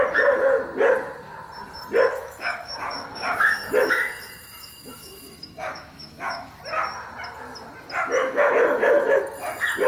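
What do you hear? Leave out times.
A dog barking and yipping repeatedly in bursts of short, high calls, with brief pauses between the bursts.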